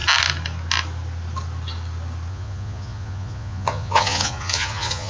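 Paper handling of a picture book held up and moved about: short rustles and scrapes of the pages a little under half a second in, and again from about three and a half seconds in, over a faint steady low hum.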